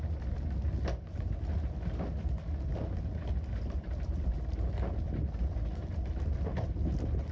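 Fishing boat's engine droning steadily under the rush of water spray and wind, with a few sharp knocks on the deck about a second in and again around five and seven seconds.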